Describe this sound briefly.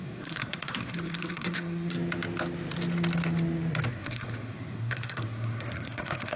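Irregular small clicks and taps as screws are taken out of a Dell Inspiron 3558 laptop's plastic bottom case with a screwdriver and handled into small plastic cups.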